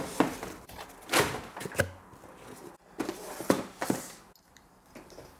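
Cardboard boxes being lifted out of a shipping carton and set down on a desk: a series of knocks and cardboard scrapes, with a dull thud about one and a half seconds in, quieter in the last couple of seconds.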